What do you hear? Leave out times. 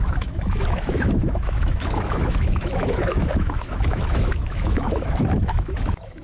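Kayak paddle strokes dipping and splashing in the water.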